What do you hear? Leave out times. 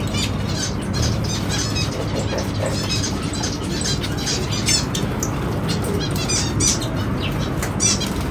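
Zebra finches chirping, many short high calls scattered throughout, with wings fluttering as birds take off from the floor.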